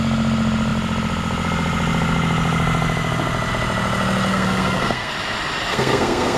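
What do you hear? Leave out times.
Kenworth C509 heavy-haulage truck's diesel engine pulling a heavy load and working up through the gears.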